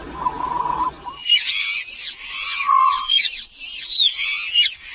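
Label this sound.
birds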